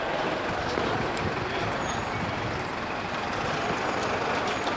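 Steady outdoor city-square ambience: an even hiss of distant traffic, with a faint click about half a second in and a short, louder hiss near the end.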